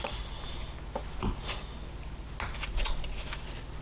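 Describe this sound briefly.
Carving knife slicing basswood by hand.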